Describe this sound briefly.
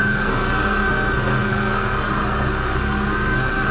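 McDonnell Douglas MD500C (Hughes 369HS) helicopter heard from inside the cockpit in flight: the steady high whine of its Allison 250 turboshaft over the drone of the rotor and gearbox.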